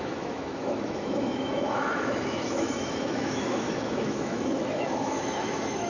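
Pen plotter's drive motors whining as the pen head moves across the paper drawing lines: several short high whines that rise and fall, mostly in the second half, over steady background noise.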